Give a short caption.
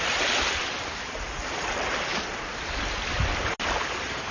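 Sea waves washing in.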